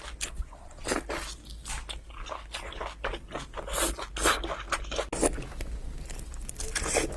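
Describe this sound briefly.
Close-miked eating sounds: biting, wet chewing and smacking on soft, sauce-coated braised pig trotter and offal, with many short sharp crunching and clicking bites.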